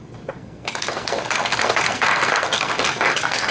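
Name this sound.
applause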